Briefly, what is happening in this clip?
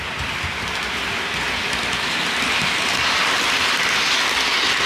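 HO scale model freight train running on ballasted sectional track.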